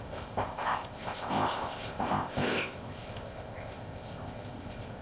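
Hands rubbing and smoothing rolled fondant icing over a cake on a foil-covered board: a run of soft rubbing swishes, the loudest a brief rush about two and a half seconds in, then quieter.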